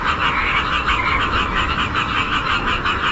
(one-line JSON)
{"title": "南迴公路421K, Taimali Township - Traffic and Frog sound", "date": "2018-04-14 06:00:00", "description": "Beside the road, Traffic sound, Frog croak, Sound of the waves\nBinaural recordings, Sony PCM D100+ Soundman OKM II", "latitude": "22.48", "longitude": "120.95", "altitude": "23", "timezone": "Asia/Taipei"}